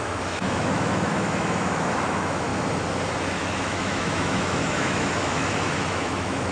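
Steady rushing machinery noise with a low hum, growing louder about half a second in.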